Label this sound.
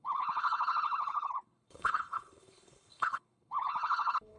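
goat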